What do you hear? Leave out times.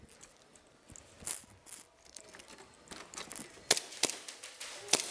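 Airsoft guns firing single shots: about five sharp snaps at irregular spacing.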